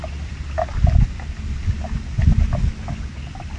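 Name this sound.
animal calls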